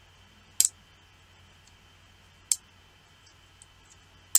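Small, weakly magnetized steel pieces clicking together in the hands as they snap into contact, three sharp clicks about two seconds apart, with a few fainter ticks between them.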